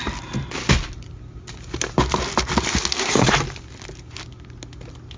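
Plastic-wrapped plaster packets crinkling and rustling as they are handled in a cardboard box. There are sharp crackles about a second in, then a dense run of crinkling from about two to three and a half seconds, settling to faint rustles near the end.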